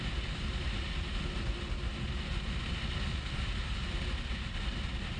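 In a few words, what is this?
motorcycle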